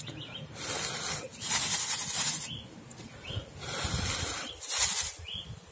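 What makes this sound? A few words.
blowing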